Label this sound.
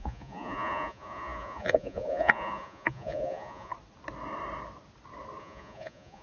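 snorkel breathing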